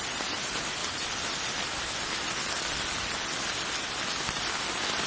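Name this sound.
rain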